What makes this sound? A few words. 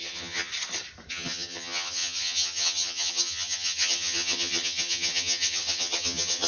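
sandpaper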